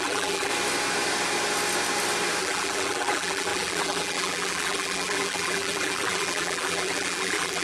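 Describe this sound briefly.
Surface grinder running, its abrasive wheel grinding an Acme thread tool bit held in a tool-grinding fixture: a steady hum with a high grinding hiss.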